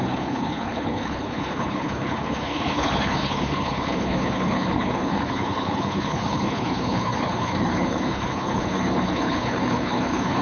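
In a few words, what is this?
truck engine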